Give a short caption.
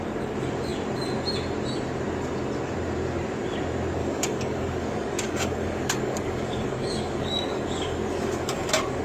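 Steady machine drone of running barn blower fans with a low electrical hum from the energized control panel.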